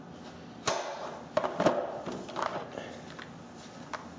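Small hinged instrument cases being handled in a steel toolbox drawer: a sharp click about a second in as a case snaps shut, then a few knocks and clatters as it is set down and another case is picked up, and one more small click near the end.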